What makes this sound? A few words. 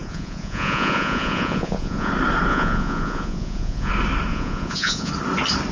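breathing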